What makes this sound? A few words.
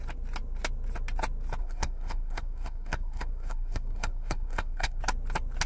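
playing cards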